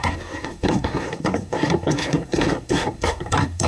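A screw-base LED bulb being twisted into a lamp socket: the threads of the base scrape and click in the holder in an irregular run of small clicks and rasps, about three to four a second.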